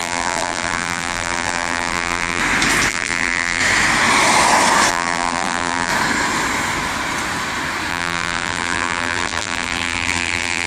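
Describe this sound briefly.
Road traffic.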